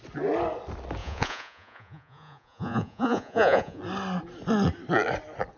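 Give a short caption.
Young men laughing hard in rapid, breathless bursts.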